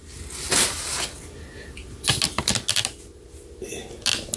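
A few light, sharp clicks and taps: a soft rustle about a second in, a quick cluster of clicks a little over two seconds in, and another click or two near the end.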